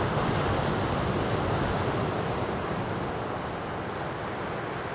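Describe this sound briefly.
Surf breaking and washing up a sandy beach, with wind buffeting the microphone.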